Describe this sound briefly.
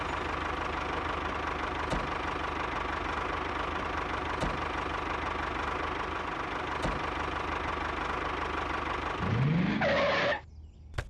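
Tractor engine running steadily.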